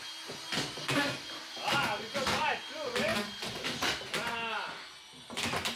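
Men talking, with several sharp knocks mixed in among the voices.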